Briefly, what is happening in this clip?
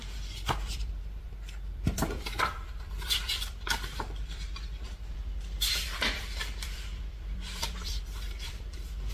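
Pages of a small paper booklet being turned and handled.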